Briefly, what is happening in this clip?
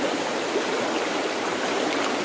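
Steady rush of running water, like a stream.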